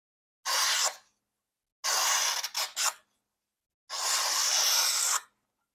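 A Divo Nip folding knife's S90V steel blade slicing through a sheet of paper in four strokes, each a dry hiss, the last the longest. The blade cuts cleanly in this sharpness test; it is very sharp.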